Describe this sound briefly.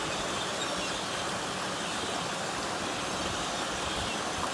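Small creek flowing steadily over a fallen log, its water running in an even rush.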